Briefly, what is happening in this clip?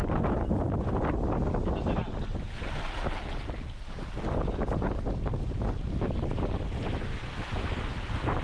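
Strong wind buffeting the microphone over small surf washing up the sand and around the outrigger boat's hull, the wash swelling and easing as each wave comes in.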